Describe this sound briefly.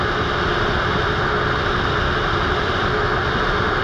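Motorcycle cruising at a steady speed: a steady engine drone under a loud, even rush of wind on the camera's microphone.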